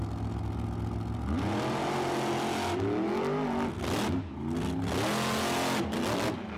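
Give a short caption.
Monster truck engines revving hard as two trucks race around a dirt track, the pitch climbing and dropping with the throttle.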